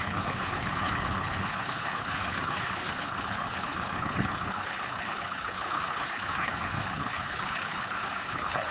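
Diesel farm-machine engine running steadily, with one short knock about four seconds in.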